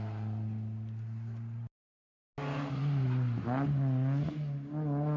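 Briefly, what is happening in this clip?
Rally car engine revving hard.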